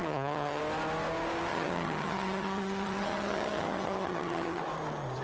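Rally car's engine heard from inside the cabin under hard acceleration: the engine note drops sharply just after the start, as with a gear change up, then climbs steadily through the gear. Near the end the note falls away in steps as the driver eases off.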